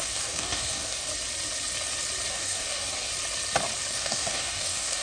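Hot oil sizzling steadily in a deep pot as floured pieces of chuck steak deep-fry. A few short sharp sounds come about four seconds in.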